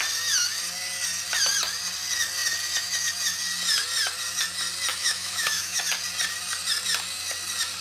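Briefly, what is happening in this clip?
Battery-powered electric salt and pepper mills grinding over meat.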